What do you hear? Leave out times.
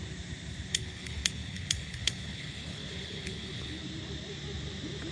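Steady high-pitched insect drone over a low rumble.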